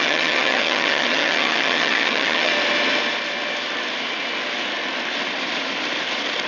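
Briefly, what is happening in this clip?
Shortwave static and hiss from a Tecsun PL-880 receiver tuned between stations in the 41-metre band, with faint steady whistles in the noise.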